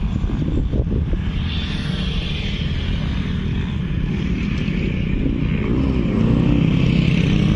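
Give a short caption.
Motocross dirt bike engines revving and running as the bikes ride the dirt track and its jumps.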